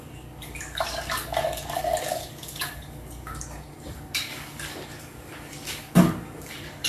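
Lemon juice dripping and trickling into a glass as a lemon half is squeezed in a hand-held citrus press, with small clicks and creaks from the press. About six seconds in, a single sharp knock on the bar top.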